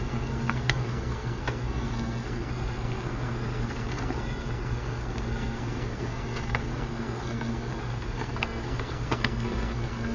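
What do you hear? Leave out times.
Steady low engine hum, like a motor idling, with faint scattered ticks.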